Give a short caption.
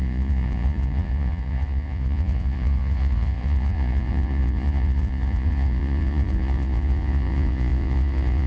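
Motorcycle engine running at road speed under heavy wind rumble on the bike-mounted microphone.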